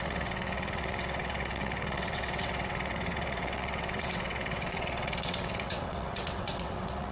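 Home-movie film projector running: a steady motor hum with the rapid, even chatter of the film advance. Sharper irregular clicks join in during the second half, as the film runs out and the screen goes blank white.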